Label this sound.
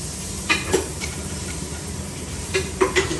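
clatter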